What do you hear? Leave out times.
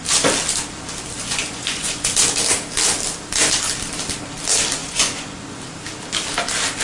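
Gift wrapping paper and packaging crinkling and rustling in irregular crackles as a present is unwrapped by hand.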